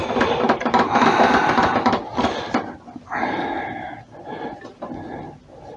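Laguna 1836 wood lathe's tailstock being wound in to press an antler fountain pen's parts together between nylon pads: scraping and small clicks, loudest for the first three seconds, then quieter and fading out.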